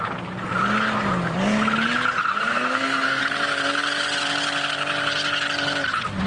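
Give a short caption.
BMW E30 saloon drifting: its engine revs rise and dip.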